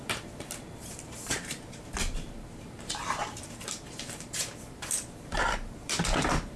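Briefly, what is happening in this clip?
Panini Prizm soccer trading cards being handled and flipped through: faint, scattered clicks and rustles, with a few sharper snaps.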